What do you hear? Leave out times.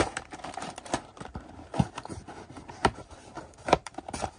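Lego set being handled: bursts of small plastic pieces rattling and clicking, with rustling of packaging.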